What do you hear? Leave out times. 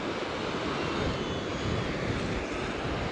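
Wind buffeting the microphone over the steady wash of small surf breaking on a sandy beach.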